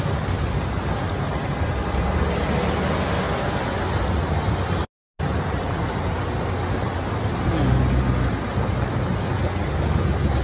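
Cars driving slowly through deep floodwater: engines running under a steady rush and slosh of water pushed aside by the wheels. The sound drops out briefly about four and a half seconds in.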